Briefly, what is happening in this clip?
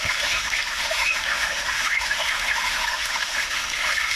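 A small brook trickling and running over rocks, steady throughout.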